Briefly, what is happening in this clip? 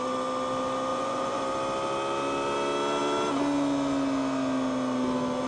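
Yamaha YZF-R6 inline-four running through an Akrapovic megaphone slip-on exhaust while riding. The engine note rises and falls with the throttle, with a few sudden steps in pitch at the gear changes.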